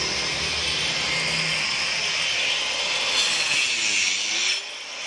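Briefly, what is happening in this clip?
Corded angle grinder cutting into a concrete floor: a steady, gritty grinding hiss over a motor whose pitch wavers under load. The noise drops away briefly several times and comes back.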